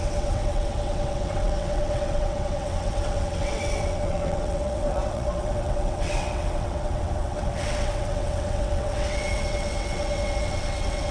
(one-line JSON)
{"title": "Binckhorst, Laak, The Netherlands - Sounds of the carrossery workshop", "date": "2012-05-24 13:16:00", "description": "Sounds of the workshop (body repair for car). After having lunch, the mechanics are picking up their work again. From outside of the workshop the sounds of the machines and the workers chatting are blending together.\nXY recording (AT-8022 into fostex FR2-LE).\nBinckhorst Mapping Project.", "latitude": "52.07", "longitude": "4.35", "altitude": "2", "timezone": "Europe/Amsterdam"}